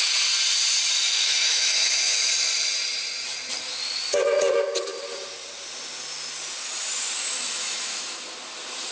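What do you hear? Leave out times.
Steam locomotive venting steam from its open cylinder cocks: a continuous loud hiss that surges and eases.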